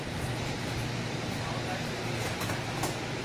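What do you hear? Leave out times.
Interior of a moving Breda P2550 light-rail car as it pulls away from a station.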